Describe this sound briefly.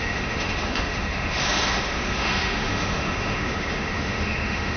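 Steady machinery drone inside a ship's wheelhouse in a storm.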